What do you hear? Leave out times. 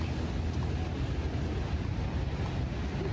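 Wind buffeting the microphone in a loud, steady low rumble, over the noise of street traffic.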